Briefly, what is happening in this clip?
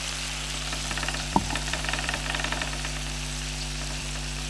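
Steak pieces sizzling in butter on a black griddle plate.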